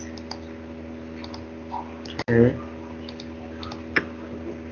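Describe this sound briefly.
Scattered clicks of a computer mouse and keyboard, one or two at a time, over a steady electrical hum, with a few brief spoken sounds.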